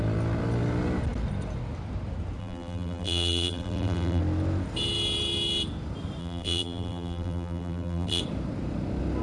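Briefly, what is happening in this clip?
TVS Apache RTR 160 4V's single-cylinder engine running under way, its pitch rising and falling repeatedly as it accelerates and shifts through the gears. About nine short vehicle horn honks cut in, some in quick pairs.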